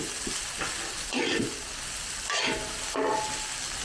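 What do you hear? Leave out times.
A long-handled metal ladle scraping and knocking against a large metal wok as fried rice is stir-fried, over a steady sizzle.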